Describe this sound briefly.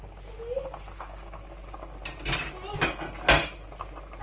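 Glass pot lid and stainless steel cookware clattering and clinking: a few sharp knocks.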